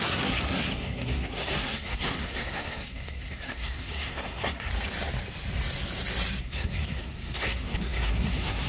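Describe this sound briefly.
Two people chewing mouthfuls of McChicken sandwich, with small crunches, clicks and smacks of eating.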